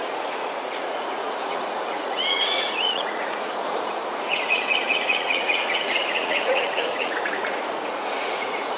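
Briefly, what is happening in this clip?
Outdoor morning ambience.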